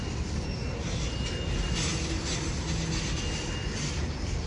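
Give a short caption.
CSX freight train's tank cars and covered hoppers rolling past on the rails: a steady low rumble of the wheels, broken by short, scattered high-pitched wheel squeals.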